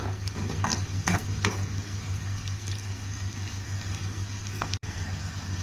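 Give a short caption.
Masala-battered elephant yam pieces deep-frying in hot oil in a kadai, with a steady sizzle.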